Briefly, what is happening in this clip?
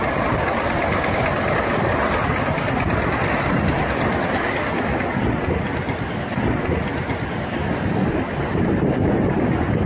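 Road traffic passing on a street.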